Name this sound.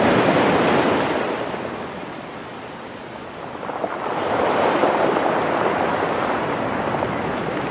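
ocean waves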